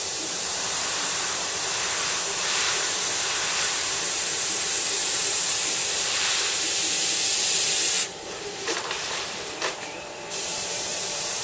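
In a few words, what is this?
airbrush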